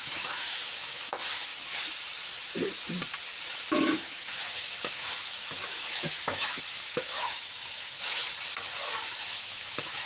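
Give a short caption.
Chicken and leafy greens stir-frying in a metal wok: a steady sizzle with a spatula scraping and knocking against the pan.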